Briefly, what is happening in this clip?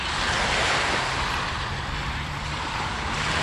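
Lake Michigan waves washing onto a sandy beach.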